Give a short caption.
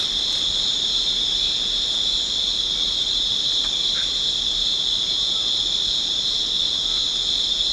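Dense, steady insect chorus in tropical forest, a continuous high shrill band.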